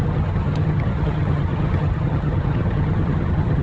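Suzuki Hayabusa's inline-four engine breathing through twin Racefit exhaust pipes, cruising at a steady speed with an even, unchanging note.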